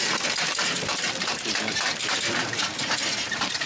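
Recumbent tandem trike being ridden along a dirt road: irregular clicking and rattling from its wheels and drivetrain over a steady rolling noise, with faint voices in the background.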